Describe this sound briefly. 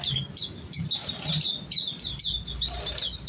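A small group of Hume's white-eyes (Zosterops auriventer) chirping.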